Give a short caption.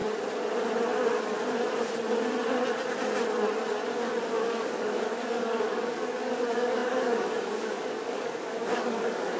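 Many bees buzzing together in a steady, unbroken drone.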